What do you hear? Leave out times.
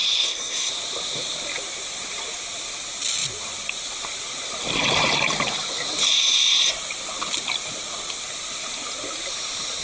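Scuba diver breathing through a regulator underwater.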